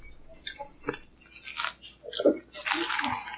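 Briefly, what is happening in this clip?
Biting into and chewing BLT sandwiches with crispy bacon: irregular small crunches and mouth noises.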